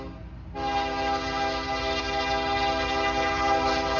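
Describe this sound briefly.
Union Pacific diesel locomotive's air horn sounding a steady multi-note chord.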